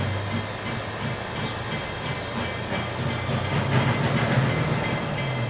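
K-27 narrow-gauge steam locomotive 463 working as it moves the D&RGW rotary snowplow OY: exhaust and rolling rail noise, growing louder about four seconds in.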